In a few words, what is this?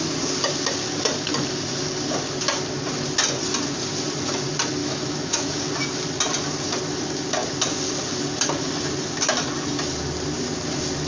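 frying pan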